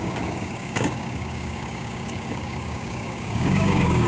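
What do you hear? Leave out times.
Dump truck's diesel engine revving up to drive the hydraulic hoist as the tipper bed raises and the load tips out.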